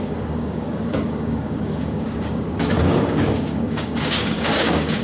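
A door knocks shut about three seconds in, followed by a few softer knocks and rustles of handling a second later.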